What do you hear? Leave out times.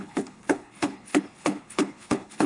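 Mallet tapping repeatedly on a Hydracell F20 pump where it meets its electric motor, knocking the pump and plate loose from the motor.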